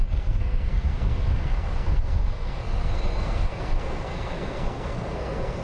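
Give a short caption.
Airbus A320 with IAE V2500 engines at takeoff power, a loud continuous jet engine noise through the takeoff roll and liftoff.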